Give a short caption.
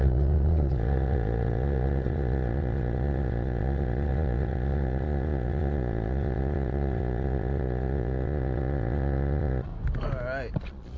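2018 Audi S4's turbocharged 3.0-litre V6 cold-starting through the stock exhaust in dynamic mode.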